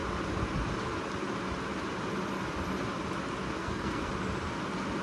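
Steady background rumble and hiss with no distinct events.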